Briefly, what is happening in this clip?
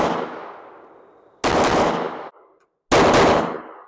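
IWI Masada S 9mm pistol firing 115-grain full metal jacket rounds.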